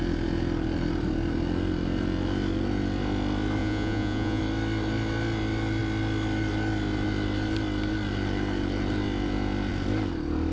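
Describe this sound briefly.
Yamaha TT-R 230 trail bike's single-cylinder four-stroke engine running steadily under the rider, heard from a microphone inside the helmet.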